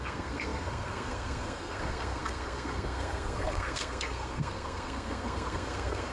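Shallow river water running steadily over rapids, with two sharp clicks about three and a half seconds in.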